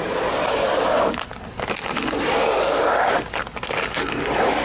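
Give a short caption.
Paper transfer tape being peeled off a vinyl stripe and crumpled in the hand.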